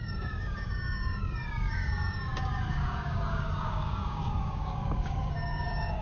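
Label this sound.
car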